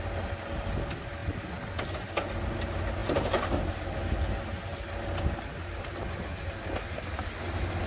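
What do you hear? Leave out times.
Diesel engine of heavy earthmoving machinery running steadily under a low rumble.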